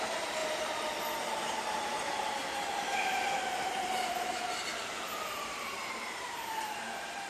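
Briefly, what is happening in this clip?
R160 subway train running along the track.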